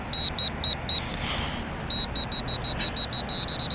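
GP-Pointer handheld metal-detecting pinpointer beeping at a high pitch as its tip is worked in the hole: a run of short beeps, a pause about one and a half seconds in, then beeps that come faster near the end as it closes on the buried target.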